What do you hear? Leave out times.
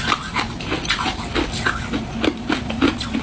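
Close-miked biting and chewing of a lump of freezer frost: dense, continuous crackling crunches, some bites louder than others.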